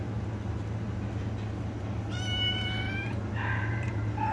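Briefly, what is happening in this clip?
Cats in shelter cages meowing.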